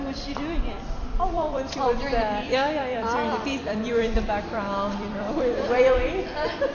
Exploring a space with strange sounds
Columbus, OH, USA